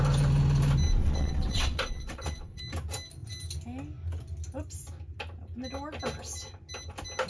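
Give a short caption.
School bus engine idling.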